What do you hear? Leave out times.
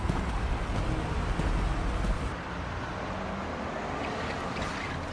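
Outdoor street ambience with a steady low rumble like distant traffic.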